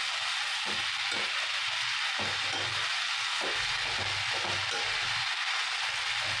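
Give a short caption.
Oil sizzling in a stainless steel kadhai while a steel spatula stirs and turns a heap of chopped amaranth (chavli) leaves into the fried onion. The spatula scrapes repeatedly against the pan.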